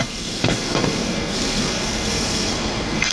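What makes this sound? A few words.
metal impacts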